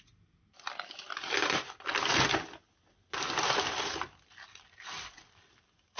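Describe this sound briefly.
Plastic postal mailer bag crinkling and rustling as the parcel is handled and torn open, in about six bursts with short quiet gaps.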